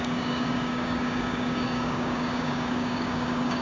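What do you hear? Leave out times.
A steady, low mechanical hum of running machinery.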